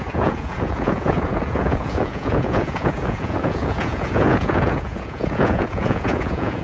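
Heavy wind buffeting on the microphone held out of the window of a moving train, over the rumble of the coach running along the track.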